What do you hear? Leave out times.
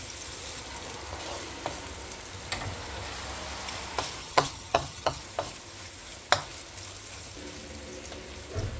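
Diced chicken, green peppers and tomato purée sizzling in a wide nonstick pan while a wooden spoon stirs them. The spoon scrapes and knocks against the pan now and then.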